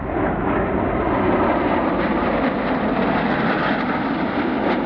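Jet engines of a formation of military jets flying past: a steady, loud rushing jet noise that holds without a break.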